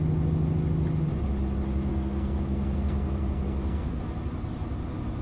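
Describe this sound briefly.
Mercedes-Benz Citaro O530 LE bus's 12-litre OM457hLA inline-six diesel, heard from inside the cabin, pulling hard under kickdown acceleration. Its drone jumps to a new note several times as the ZF Ecolife automatic changes gear.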